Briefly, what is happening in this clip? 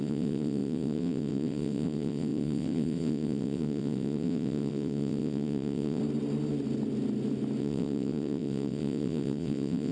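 Electric motors and propellers of an FPV quadcopter buzzing in flight, heard from the camera on board, their pitch shifting up and down with the throttle.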